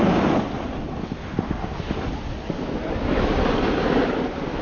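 Snowboard sliding over hard, icy snow, a hissing scrape that swells twice, at the start and again about three seconds in, with wind rushing over the camera microphone.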